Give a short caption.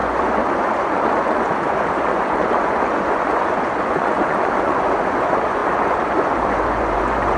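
Shallow river running fast over rocks in a riffle: steady rushing, gurgling water.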